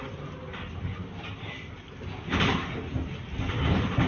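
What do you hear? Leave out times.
Cabin ride noise of a trolleybus driving along a city street: a steady rumble broken by repeated knocks and rattles from the body.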